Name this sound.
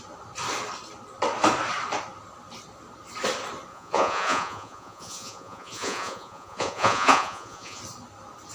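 scrub brush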